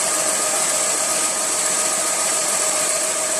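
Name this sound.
starter motor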